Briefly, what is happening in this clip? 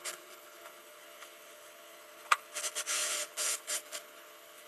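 Scattered clicks and knocks of plywood parts and plastic quick-release bar clamps being handled and set down on a plywood workbench, with a faint steady hum underneath.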